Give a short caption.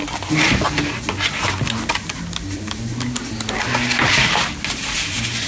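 Pages of a softcover book flipping and the book being closed and turned over on a table.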